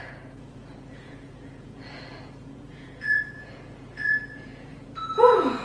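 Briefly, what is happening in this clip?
A woman breathing hard in quick puffs during fast bodyweight squats.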